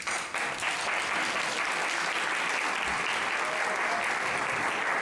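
Audience applauding, breaking out sharply about a third of half a second in and holding steady.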